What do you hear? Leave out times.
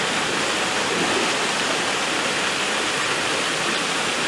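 Steady rushing of water.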